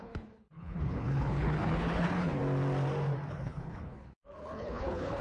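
Formula One car engine running loud at high revs as the car runs along the street course, its pitch stepping down once partway through. The sound cuts off abruptly twice and comes back each time.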